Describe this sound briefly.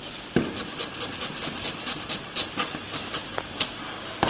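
Chinese cleaver slicing shallots on a wooden chopping board.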